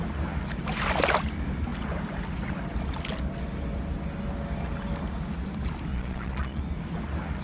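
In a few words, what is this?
pencil on paper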